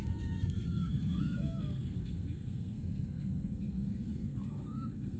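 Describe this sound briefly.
A steady low outdoor rumble, the loudest sound.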